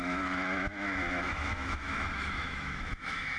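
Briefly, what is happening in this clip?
A 2013 Kawasaki KX250F's single-cylinder four-stroke motocross engine heard from an onboard camera while riding a dirt track, its pitch rising and falling over and over as the throttle is worked, with a few brief drops in level. Heavy wind rush on the microphone runs under the engine.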